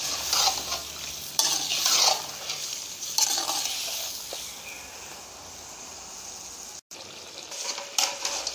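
A metal ladle scraping and stirring boiled meat and pumpkin in a metal karahi, over a steady sizzle of the oil and masala as the meat is fried down (bhuna). Several scraping strokes come in the first few seconds and again near the end, with a quieter stretch between, and the sound cuts out for an instant about seven seconds in.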